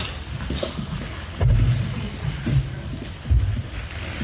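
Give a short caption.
Microphone handling noise: a handheld microphone being moved and set on its stand.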